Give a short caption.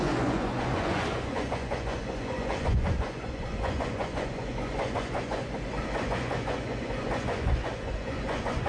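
JR Freight EF210 electric locomotive and a long train of tank wagons passing close by, the wheels clattering in a dense rhythm over the rail joints.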